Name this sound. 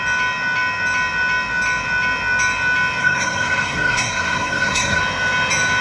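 crossing bell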